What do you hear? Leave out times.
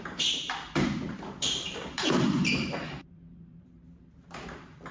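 Table tennis rallies: the ball clicks off the bats and the table in quick back-and-forth series, with a few short pauses between points.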